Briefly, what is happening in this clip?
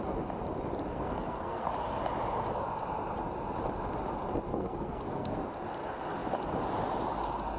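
Steady rushing wind noise on the microphone of a camera moving along a road, with the general rumble of road travel underneath.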